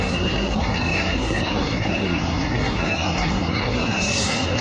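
A truck's diesel engine running slowly, with a steady run of high, evenly repeated beeps from a reversing alarm. A short hiss comes about four seconds in.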